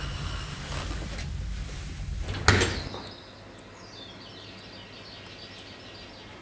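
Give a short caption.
Bedding rustling as a person climbs off a mattress.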